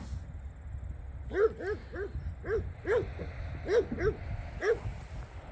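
An animal's short calls, about nine of them over some three seconds, each rising and falling in pitch.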